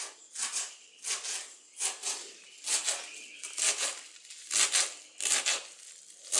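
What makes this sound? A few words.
leafy greens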